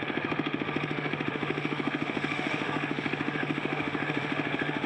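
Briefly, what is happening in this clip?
The engine driving a circular table saw runs steadily with a fast, even knocking beat while the blade cuts coconut-wood planks.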